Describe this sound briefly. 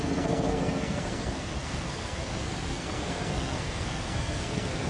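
Steady low roar of distant falling water from Victoria Falls and the Zambezi gorge.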